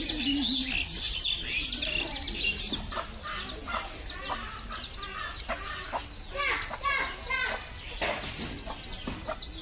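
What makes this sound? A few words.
chicken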